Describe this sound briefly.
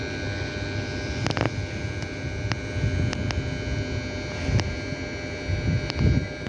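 VR night express train, a locomotive hauling blue sleeper cars, running into the station along the platform: a steady electric whine over a rumble of wheels, with a few sharp clicks from the rails.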